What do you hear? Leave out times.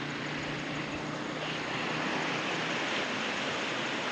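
Rain-swollen stream rushing steadily under a bridge, its floodwater flowing hard after a downpour.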